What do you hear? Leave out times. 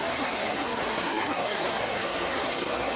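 WAP-7 electric locomotive sounding its horn.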